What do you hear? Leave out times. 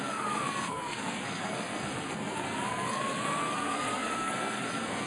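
Police car siren wailing.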